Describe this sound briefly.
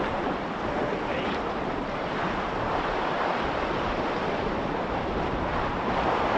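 Sea surf washing and breaking over a rocky shore, with some wind on the microphone.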